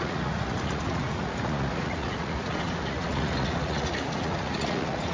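A line of pickup trucks driving along a dirt road: a steady rumble of engines and tyres.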